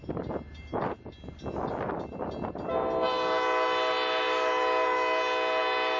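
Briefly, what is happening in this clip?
Diesel locomotive air horn sounding for a grade crossing.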